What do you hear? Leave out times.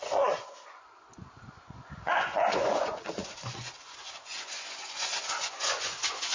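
Dogs barking and yipping while playing, in short clusters of two or three calls, with a rustling noise in between.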